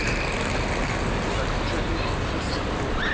at leipzig main station, footwalk thru the station, anouncements and luggage roller
soundmap d: social ambiences/ in & outdoor topographic field recordings